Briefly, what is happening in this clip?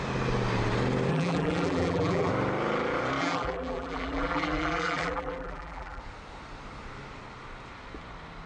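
Several performance cars accelerating hard away one after another. First an Audi RS6 Avant revs up through quick upshifts.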